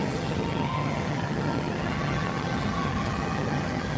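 Steady ambient noise of a large, quiet shopping-mall atrium: an even hum and hiss with a few faint tones in it.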